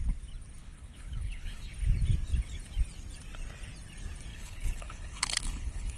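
Open-air field ambience: a low wind rumble on the microphone that swells in gusts, with faint bird chirps and one short sharp sound near the end.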